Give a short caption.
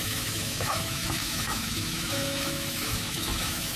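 Prawns, onions and spices sizzling in a non-stick frying pan on high heat while a spatula stirs and scrapes through them, with a few light clicks of the spatula against the pan. The hot pan is frying off the water the onions have released.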